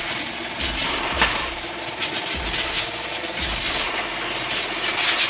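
A steady mechanical hum like a vehicle engine running, with a faint whine rising in pitch about a second in.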